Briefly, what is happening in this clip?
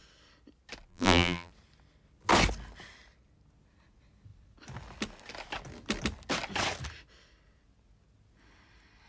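Heavy thuds and cracks against a wooden door.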